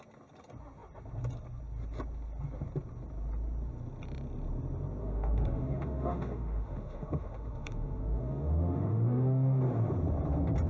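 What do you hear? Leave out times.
A car engine pulling away on a rough dirt track.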